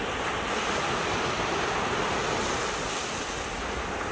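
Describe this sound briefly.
Ocean surf.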